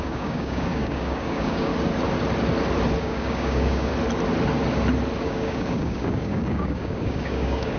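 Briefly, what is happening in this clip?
Tour boat's engine running steadily under wind on the microphone and water rushing past the hull.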